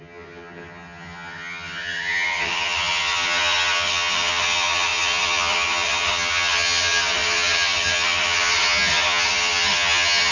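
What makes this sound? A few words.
router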